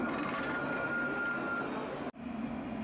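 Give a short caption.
Alstom Citadis trams passing on the track: a steady rumble of wheels and motors with a high, steady whine.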